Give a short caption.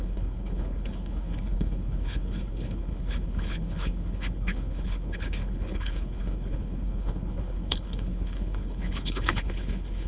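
Eating sounds: a fork scraping and clicking against a food container.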